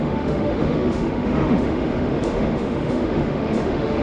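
Pickup truck running, a steady loud rumble of engine and road noise with a faint high tick repeating about every two-thirds of a second.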